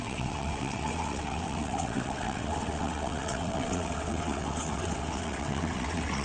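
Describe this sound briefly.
A Vishal combine harvester running as it cuts wheat.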